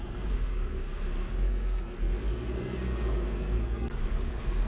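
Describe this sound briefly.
Ford Ranger driving slowly over a rough dirt track, heard from inside the cab: a steady low engine and drivetrain rumble whose pitch rises and falls as the throttle changes, with tyre noise on the dirt and a few short knocks over bumps.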